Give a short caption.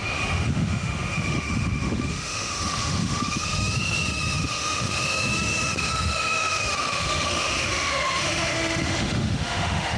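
Homemade RC jet boat's electric motor whining as it drives across the water, its pitch wavering up and down with the throttle, over a low rumble of wind and water noise.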